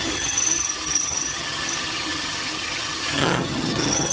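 Parkside cordless hammer drill-driver, hammer action switched off, running steadily in speed setting 2 as an 8 mm bit bores down into plaster and hollow brick. The motor whirs and the bit grinds, with a faint high squeal. The sound swells briefly a little past three seconds in.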